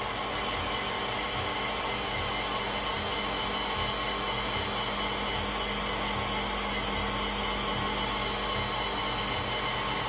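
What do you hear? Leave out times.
Five-axis CNC machining center running during a rotary table test: a steady whirring hum from the spindle and table drives, with several steady tones held throughout.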